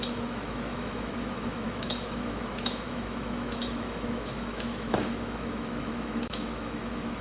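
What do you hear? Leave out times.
Scattered computer keyboard clicks, single keys and short runs of a few presses at irregular intervals, over a steady low hum.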